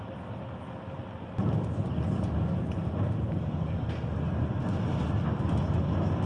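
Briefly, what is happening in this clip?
Rumbling rail and street traffic noise, like a passing tram or train.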